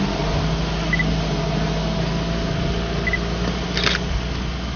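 Low, steady hum of an idling vehicle engine, fading out near the end, with one sharp click about four seconds in.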